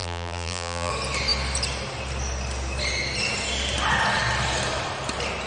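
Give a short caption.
Badminton play in a large sports hall: sharp racket hits on the shuttlecock and footsteps on the wooden court, echoing, over a steady low hum.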